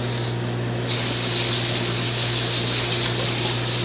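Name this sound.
water spray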